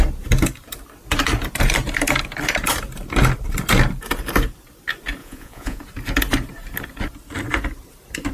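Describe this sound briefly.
Lego Technic plastic parts being pressed together by hand: a run of sharp clicks and snaps as pins and axles seat into beams.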